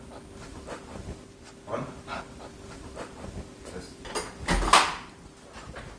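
Light knocks and clicks of dishes and kitchenware being handled, with one louder knock about four and a half seconds in, over a faint steady hum.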